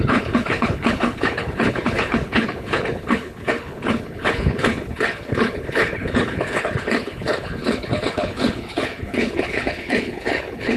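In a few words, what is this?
drum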